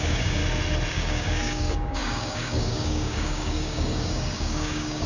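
Aerosol deodorant can spraying in long hisses, with a brief break about two seconds in before the spray starts again.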